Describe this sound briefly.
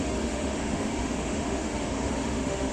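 A car's air-conditioning blower fan running steadily through the dashboard vents, an even rush heard inside the cabin.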